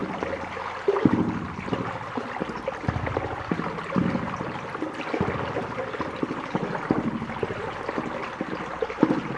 Volmerange-les-Mines, France - Bubbles in a pipe
Into the underground mine, water is entering into a pipe and makes some strange sounds. It's because of turbulence and some small bubbles.